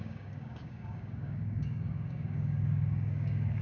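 Low, steady engine hum of a nearby motor vehicle in street traffic, growing louder over the first two seconds and staying strong.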